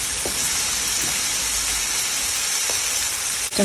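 Chopped onion, red and yellow bell pepper and spring onions frying in a pan: a steady, even sizzle.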